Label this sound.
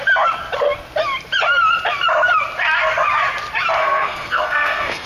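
beagle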